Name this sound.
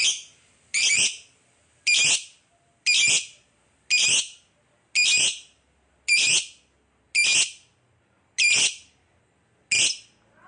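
lovebird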